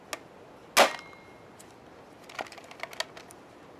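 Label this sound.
toy blaster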